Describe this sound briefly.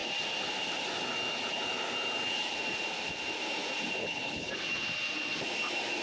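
Handheld leaf blower running steadily with a high whine, blowing water off a freshly washed golf cart to dry it.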